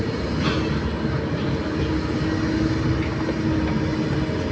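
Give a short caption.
Kobelco SK200 excavator's diesel engine running steadily as it digs and swings, with a sustained tone over the engine noise and a few sharp knocks.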